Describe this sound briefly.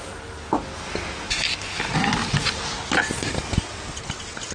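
Handling a taped cardboard parcel: scattered knocks and rustles.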